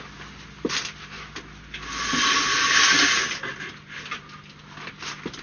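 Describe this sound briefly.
Venetian blind being raised: a few light clicks and taps as it is handled.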